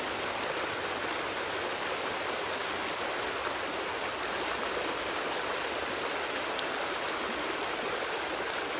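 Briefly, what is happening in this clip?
Water flowing in a stream: a steady, even rush with no breaks.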